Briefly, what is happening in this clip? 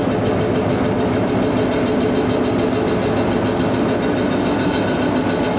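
DE10 diesel-hydraulic locomotive's engine running with a steady hum.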